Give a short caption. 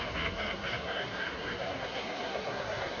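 Steady wash of small waves on the shore, with wind buffeting the microphone.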